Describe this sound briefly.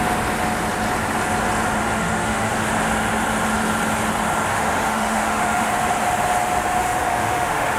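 Tugboat diesel engine running as the boat approaches and passes close by.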